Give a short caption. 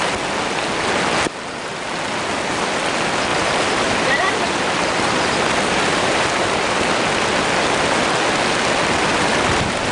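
Heavy rain falling steadily, a loud continuous hiss. Its level steps up and down abruptly several times.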